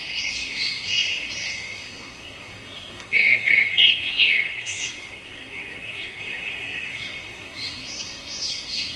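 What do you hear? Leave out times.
Small birds chirping in repeated bursts of quick high chirps over a faint steady low hum.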